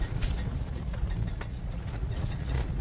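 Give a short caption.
Steady low rumble of an off-road 4x4 driving, heard from inside the cab, with a few faint clicks.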